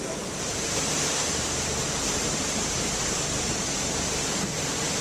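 Steady rush of wind and churning water from a motorboat under way at speed, with wind buffeting the microphone and a low engine drone beneath.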